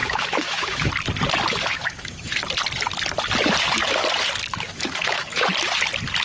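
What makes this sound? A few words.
fish splashing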